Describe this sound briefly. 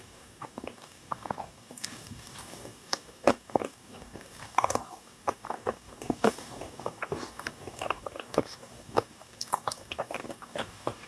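Close-up eating sounds: chewing and smacking on a soft cream tiramisu with Oreo cookie pieces, with a few light crunches and the clicks of a plastic spoon scooping from a plastic bowl. The sounds come in quick, irregular clicks.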